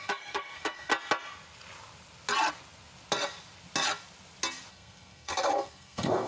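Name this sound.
ladle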